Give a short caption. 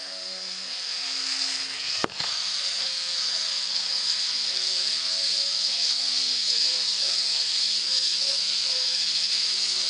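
Diced meat sizzling in a hot frying pan.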